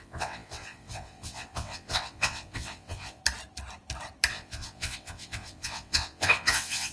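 Metal fork mashing banana on a ceramic plate: an irregular run of quick clicks and taps of the tines against the plate, a few a second.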